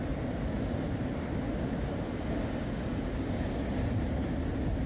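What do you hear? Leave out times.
Sea surf breaking over a rocky shore.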